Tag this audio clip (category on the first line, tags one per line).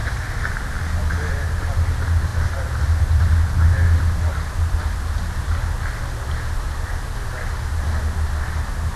Soundscapes > Nature
alice-holt-forest
phenological-recording
soundscape
nature
natural-soundscape
meadow
raspberry-pi
field-recording